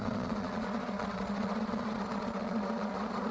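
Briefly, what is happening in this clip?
MJX Bugs 3 quadcopter's four brushless motors and propellers buzzing in flight, picked up by the camera riding on the drone.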